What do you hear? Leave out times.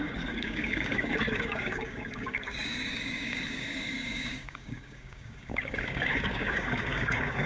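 Underwater sound of scuba regulator breathing.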